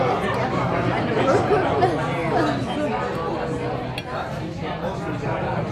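Several people chattering over one another at a dining table, with an occasional clink of cutlery on plates and one sharp click a little past the middle.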